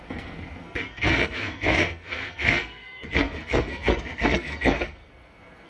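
Hand saw cutting through wood in about ten quick back-and-forth strokes, roughly two a second, stopping about five seconds in.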